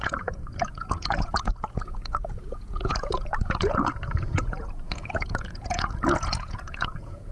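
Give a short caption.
Seawater sloshing, splashing and gurgling around a waterproof action camera held at the waterline as it dips in and out of small waves.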